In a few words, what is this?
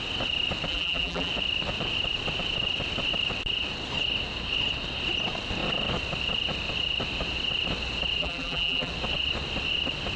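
cricket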